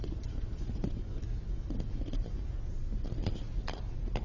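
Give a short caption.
Two golf balls clicking and rubbing against each other as they are rolled in one hand: scattered light clicks over a low steady hum.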